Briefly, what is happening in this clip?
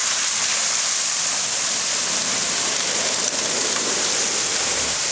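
Nissan Patrol 4x4 driving through shallow muddy water and up a loose gravel slope, its engine running low under a steady splashing hiss.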